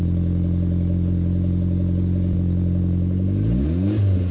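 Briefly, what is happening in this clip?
Mitsubishi Colt CZT's turbocharged four-cylinder engine heard at a custom 63.5 mm full exhaust with downpipe.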